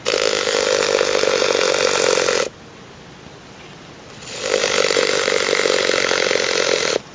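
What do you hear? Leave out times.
Texas rat snake vibrating its tail against the wall of a plastic bucket.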